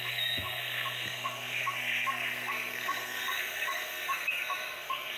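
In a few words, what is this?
frogs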